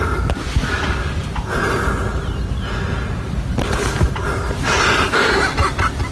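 Excited heavy breathing and gasps from a hunter in a ground blind, with a couple of faint sharp clicks.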